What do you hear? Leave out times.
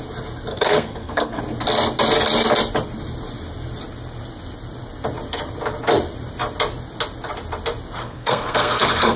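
Hand assembly of a snow blower's handle: irregular bursts of clicks, rattles and scrapes as the metal handle tubes, bolts and plastic knobs are handled and fitted.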